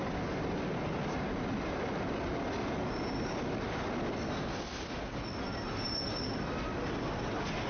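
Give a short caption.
Vintage 1930s R1-9 subway cars running on the rails with a steady, loud rumble of wheels.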